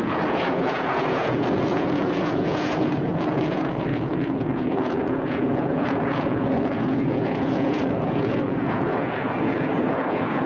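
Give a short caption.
Panavia Tornado's twin RB199 turbofan jet engines in flight, a loud steady rumble with sharp crackles running through it.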